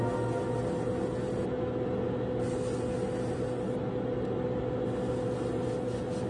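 Airbrush spraying surfacer primer, a steady hiss that stops twice for about a second and starts again, over a faint steady hum. A low rumble and a few clicks come in near the end.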